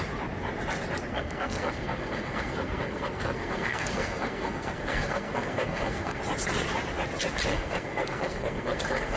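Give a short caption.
Rapid, rhythmic panting close to the microphone.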